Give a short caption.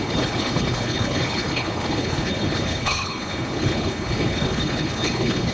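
Loud, steady machine-shop noise around a drill press.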